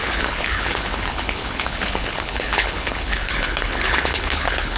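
Water drops falling from a tree canopy onto leaves and leaf litter: scattered, irregular ticks and pats with no rain falling. The drops come from fog and ambient moisture condensing on the leaves.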